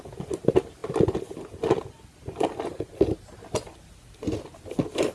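Irregular light taps, knocks and rustles as a cardboard box is opened and a plastic tub is lifted out of it.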